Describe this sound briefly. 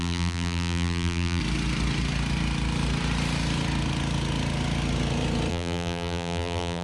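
Pressure washer running steadily, its wand spraying water onto a foam-covered car body: a hiss of spray over the machine's steady hum.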